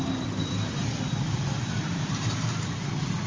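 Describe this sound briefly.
Motorbike engine running steadily while moving through slow street traffic, with other scooters and tricycles passing close by.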